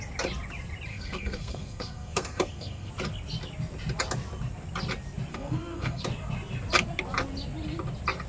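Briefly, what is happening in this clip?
Scattered small clicks and taps of hands handling wiring and plastic parts behind a car's headlight.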